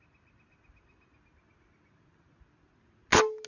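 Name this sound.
air rifle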